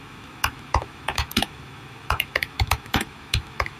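Keystrokes on a computer keyboard as a word is typed: about a dozen short, quiet key clicks at an uneven pace.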